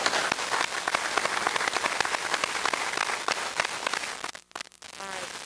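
Audience applauding in a council chamber for about five seconds, dying away, followed by people talking near the end.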